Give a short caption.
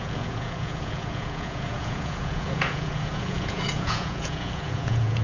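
Hot-air rework station blowing over a phone circuit board: a steady low hum and rush of air.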